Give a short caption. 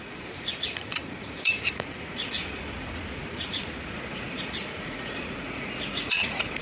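Steel knife and fork clinking and scraping on a porcelain plate while cutting a meatball and boiled potato.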